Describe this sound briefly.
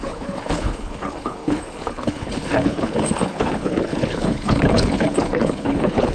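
Mountain bike clattering over a rough, rocky trail on a descent: a continuous run of irregular knocks and rattles from the bike as it jolts over stones, over the noise of tyres on loose rock.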